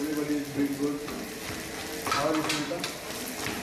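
Kitchen cooking sounds: a steady hiss like food sizzling, with a run of sharp clicks and clatter of utensils starting a little past halfway.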